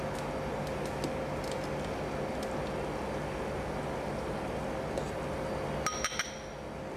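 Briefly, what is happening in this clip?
A steel ladle clinking against a stainless stock pot several times with a short metallic ring, while scooping beef meatballs out of the broth. Underneath, a steady hum and hiss from the pot of broth boiling on an induction hob.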